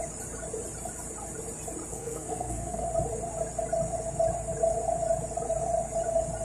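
City bus running, heard from inside near the rear doors: a steady low rumble with a constant whine-like tone and a high hiss.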